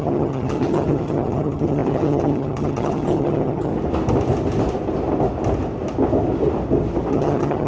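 Shonan Monorail 5000 series suspended monorail car running along its overhead track, heard from inside the front cab: a steady, loud rumble of the running gear, with scattered light clicks and rattles.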